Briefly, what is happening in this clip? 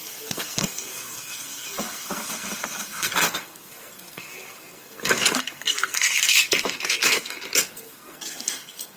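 Battery-powered toy train engines running on plastic track.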